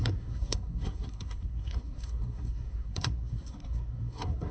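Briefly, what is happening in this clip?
Socket wrench clicking irregularly as it turns a bolt on the steering-column gear shift lever bracket, many small metallic clicks over a steady low hum.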